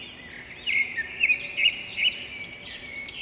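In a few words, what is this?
bird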